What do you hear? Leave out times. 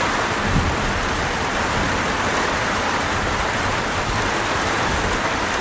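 Steady rain falling.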